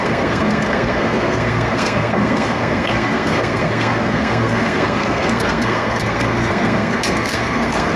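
Steady low room hum with a few faint, irregular clicks and taps as fruit is handled on a glass tabletop and a banana is peeled.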